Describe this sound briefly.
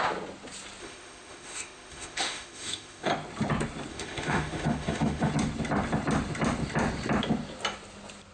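Small metallic clicks and taps of a screwdriver working the screws of aluminium soft jaws on a Record No. 3 cast-iron bench vise.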